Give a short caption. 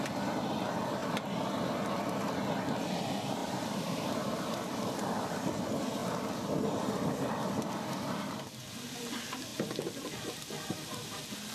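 Pork small intestine and shredded cabbage sizzling on a flat iron griddle, with metal spatulas scraping and clattering against the plate as they are stir-fried.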